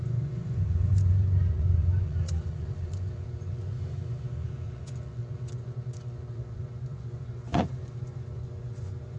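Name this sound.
vehicle engine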